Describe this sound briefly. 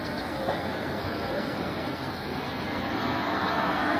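Tram rolling along curved track, mixed with a steady rumble of wind on the microphone and street traffic.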